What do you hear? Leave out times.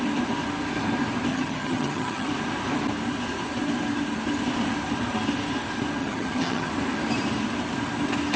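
Steady machine hum in a machine shop, with a few faint clicks while a tap is turned by hand with a wrench to recut a thread to 12 mm × 1.75.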